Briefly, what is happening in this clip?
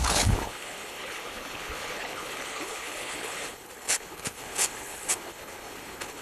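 Mountain stream flowing, a steady rush of water.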